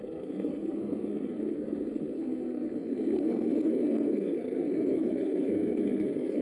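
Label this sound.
RC sound module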